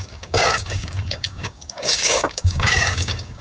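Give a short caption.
A wooden spoon scrapes and clicks against a plate, with chewing between the strokes.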